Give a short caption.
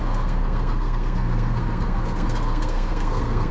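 DT-75 crawler tractor's diesel engine running, heard from inside the cab.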